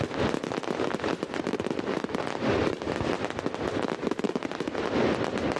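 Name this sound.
fireworks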